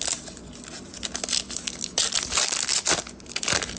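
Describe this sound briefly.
A sealed Diamond Kings baseball card pack being torn open by hand.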